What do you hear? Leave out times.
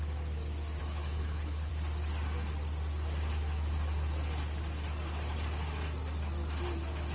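Steady low drone of the Molly Brown paddle steamer's engine running while the boat is under way.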